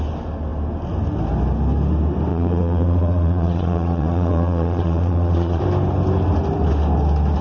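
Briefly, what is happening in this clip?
Inside the cabin of a moving 2008 NABI 45C transit bus: its Cummins Westport ISL G natural-gas engine and Allison B400R automatic transmission are pulling under acceleration.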